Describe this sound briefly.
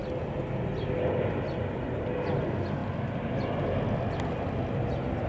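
Boeing 777-300ER's GE90 turbofan engines passing overhead on approach to land: a steady rushing engine noise with a faint hum that grows gradually louder.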